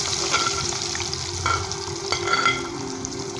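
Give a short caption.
Besan-coated potato sticks sizzling as they start to fry in very hot ghee in a kadai, the sizzle strongest just after they go in and easing a little.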